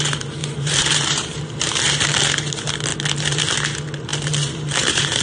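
Small clear plastic zip-lock bag of diamond-painting rhinestone drills crinkling irregularly as it is handled and turned in the fingers.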